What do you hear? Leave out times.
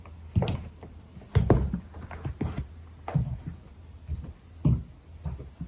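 Stiletto heels of Buffalo London leather boots stepping on a laminate floor.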